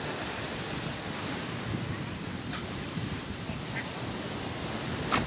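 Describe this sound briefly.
Steady rushing of surf and wind. Two sharp clicks cut through it.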